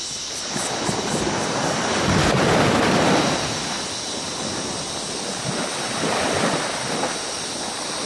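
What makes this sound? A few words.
ocean waves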